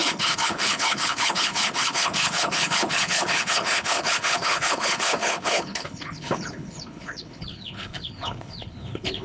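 Bow saw cutting through a thick wooden beam in rapid, even strokes, stopping about five and a half seconds in. After that comes quieter handling of the wood, with a run of high, falling chirps.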